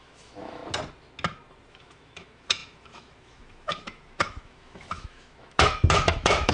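A few light clicks and knocks of tools being handled, then, about five and a half seconds in, a quick run of loud bangs lasting about a second: a screwdriver against the hot tub pump motor's shaft being banged on its end to drive the pump body forward off the motor.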